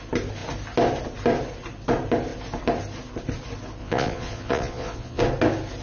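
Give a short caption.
Soft börek dough being kneaded by hand in a plastic mixing bowl.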